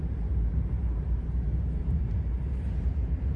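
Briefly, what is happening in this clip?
Road and engine noise inside a moving car's cabin: a steady low rumble, with a few faint clicks here and there.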